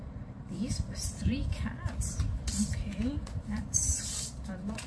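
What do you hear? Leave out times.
A tarot deck being shuffled by hand.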